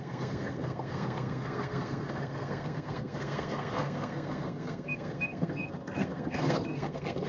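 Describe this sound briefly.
Snowmobile engine running steadily while climbing uphill.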